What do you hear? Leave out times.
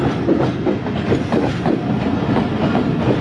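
A Pakistan Railways GEU-40 diesel-electric locomotive passes close by with its engine running.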